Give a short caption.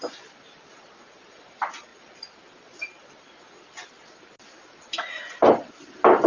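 Glassware handled on a kitchen counter while an herbal liquid is poured into small brown glass bottles.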